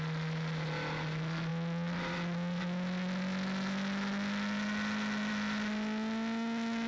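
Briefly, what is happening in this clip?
Motorcycle engine heard from on board at speed, held in third gear through corners.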